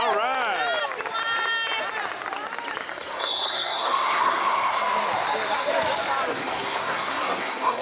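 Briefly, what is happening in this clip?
A basketball game in a gym: a ball bouncing on the hardwood court and sneakers squeaking, under steady chatter from players and spectators, all echoing in the hall.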